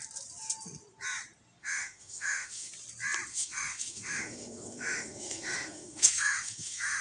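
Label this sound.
crow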